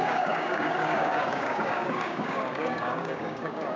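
Audience applause dying away, with the crowd's voices chattering over it.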